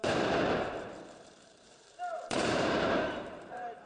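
Two loud blasts about two and a half seconds apart. Each starts sharply, then echoes and dies away over a second or more.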